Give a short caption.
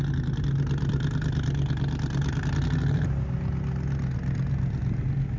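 An engine running steadily with a low, even hum.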